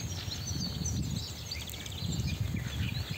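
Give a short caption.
Small birds chirping and trilling, faint, with a low uneven rumble of wind on the microphone underneath.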